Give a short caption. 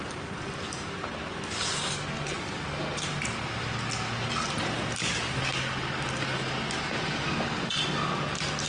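Close-up eating sounds: wet chewing and lip smacks as saucy chicken lollipops are bitten and chewed off the bone.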